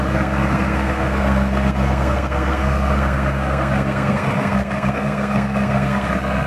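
ACE 450 45 HP tractor's diesel engine running steadily under heavy load while driving a 7-foot Shaktiman rotavator through hard, uncultivated ground in low range of second gear.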